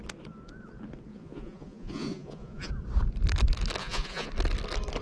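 Mountain bike rolling over a rough, rocky dirt trail: tyres crunching on gravel and the bike rattling in irregular clicks, getting busier and louder from about halfway in.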